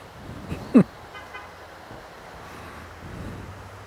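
One loud, very short falling squeal or whistle about a second in, sweeping from high to low pitch in a fraction of a second, over a faint steady hiss from the shallow creek.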